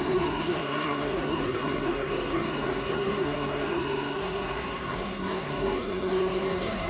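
SGS 50V 3 hp direct-drive V-twin air compressor running steadily, its pump filling the 50-litre receiver, with an even, pitched hum. The tank is close to full pressure, around 8 bar.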